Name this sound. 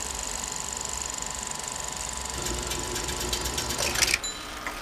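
ticking mechanism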